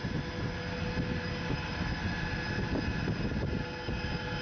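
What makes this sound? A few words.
towboat engine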